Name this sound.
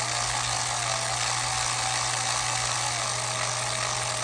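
cordless ratchet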